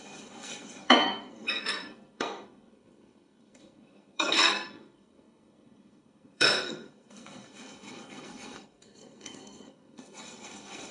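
Hand wire whisk scraping through flour and beaten egg in a ceramic bowl, with a spoon and the whisk clinking sharply against the bowl about five times as more flour is spooned in.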